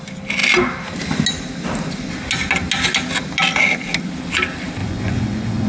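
Steel hand tools clicking and clinking against a metal hose fitting: an open-end wrench and locking needle-nose pliers being set on and worked around the fitting to loosen a worn hose. About a dozen irregular sharp clicks, with a faint low hum coming in during the second half.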